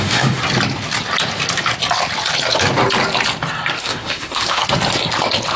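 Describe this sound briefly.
A pig eating wet slop of kitchen scraps from a trough: irregular wet chomping, smacking and slurping.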